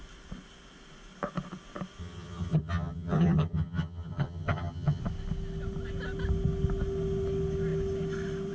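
A few knocks and clatter, then a steady electrical hum comes in about three seconds in and swells louder over the next few seconds.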